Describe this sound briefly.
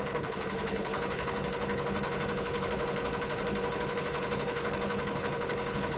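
Multi-needle embroidery machine: a few clicks and short beeps.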